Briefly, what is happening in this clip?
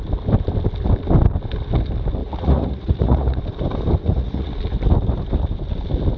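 Heavy wind buffeting the microphone over the rattle of a mountain bike rolling fast downhill on a gravel road, with many small knocks and clatters from the frame and tyres on the loose surface.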